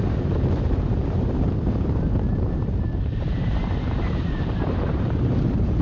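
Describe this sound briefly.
Airflow buffeting the microphone of a hang glider in flight: a steady, loud low rumble of wind. A faint high whistle drifts slowly up and down in pitch over it.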